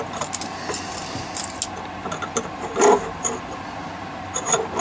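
Light metallic clicks and clinks of thin steel rods being fitted into the slotted steel bar of a folding grill rack, with one louder knock about three seconds in and a run of clicks near the end.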